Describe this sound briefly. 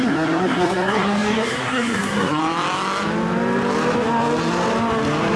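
Several stock-car engines racing on a dirt oval, overlapping one another. Their pitches keep rising under acceleration and dropping off again as the cars run through the turns, a continuous loud engine noise.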